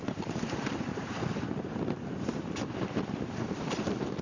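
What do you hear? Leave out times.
Strong wind buffeting the microphone, a loud, constant rumble that rises and falls, out sailing in a small dinghy on a very windy day.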